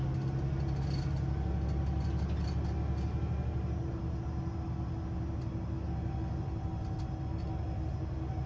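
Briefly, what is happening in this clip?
Diesel engine of a VDL DB300 double-decker bus heard from inside the passenger saloon, running under load with a loud low drone.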